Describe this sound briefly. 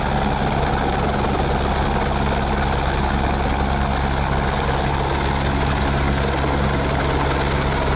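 Single-engine light helicopter approaching to land, a steady rotor and turbine drone.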